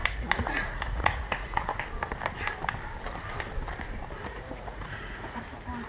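Runners' footsteps on a dirt and rock trail, a quick, irregular patter of shoe strikes from several people that thins out after about three seconds.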